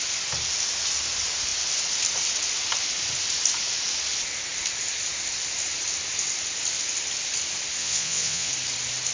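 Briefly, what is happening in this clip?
Heavy downpour.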